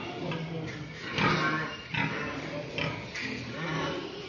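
Pigs grunting in short, repeated grunts during mating, one every second or so. The loudest come at the very start and about one and a half seconds in.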